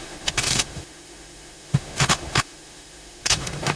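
Short clicks and knocks of the model carriage kit's body base and chassis parts being handled and set down on a cutting mat, in about four brief clusters with faint hum between.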